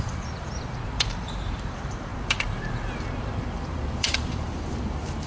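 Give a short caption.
Wooden tai chi swords clacking together in partner sword practice.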